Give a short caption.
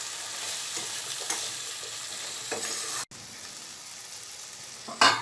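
Sliced onions and potato pieces frying in oil in a non-stick kadai, a steady sizzling hiss, with a metal spatula scraping and knocking against the pan as they are stirred.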